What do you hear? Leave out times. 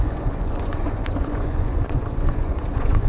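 Wind buffeting the microphone over mountain bike tyres rumbling on a dirt track, with scattered clicks and knocks from the bike.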